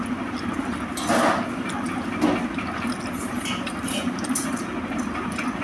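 Hands scrubbing a stainless steel plate with a bar of dish soap: soft rubbing and scraping on the metal, with one sharp clank about a second in and a lighter knock a second later.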